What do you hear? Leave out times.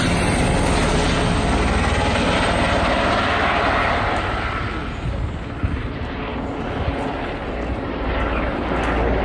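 Helicopters flying over.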